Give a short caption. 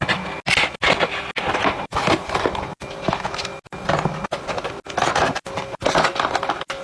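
Plastic clamshell packs of wax melts clacking and tapping against each other and a plastic organiser tray as they are slotted into rows, a quick irregular run of knocks.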